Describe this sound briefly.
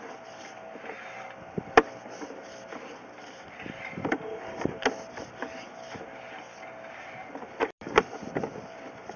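Sewer inspection camera and its push cable being pulled back through the drain pipe: irregular clicks and knocks over a steady equipment hum.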